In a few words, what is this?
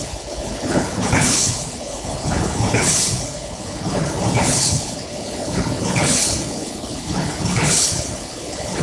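food processing machinery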